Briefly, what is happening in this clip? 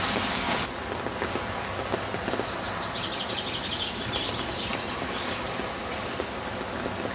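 Steady rain falling, with scattered sharp ticks of drops.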